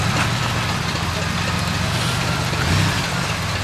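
Suzuki SJ413 4x4's engine running steadily under load as it pulls through deep mud, with a short rise in revs about three seconds in.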